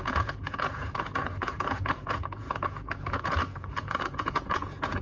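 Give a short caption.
Fast typing on a MacBook laptop keyboard.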